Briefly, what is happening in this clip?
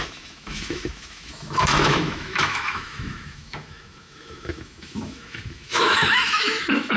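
A room door being opened by its lever handle.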